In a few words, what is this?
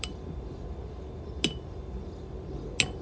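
clink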